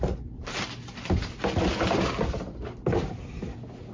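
Cardboard packaging being handled: a cardboard product box slid out of a mailing box and its inner sleeve, rustling and scraping, with a few sharp knocks, the sharpest about two and a half seconds in.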